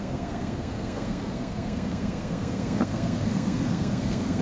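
Steady rushing noise of the air blower driving the ball-pit table's air jets, which keep plastic balls bouncing in the air, with a faint click about three seconds in.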